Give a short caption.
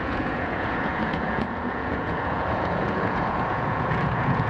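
O-gauge model train running along its track: a steady motor and wheel running noise, with scattered sharp clicks as the wheels cross rail joints and switches.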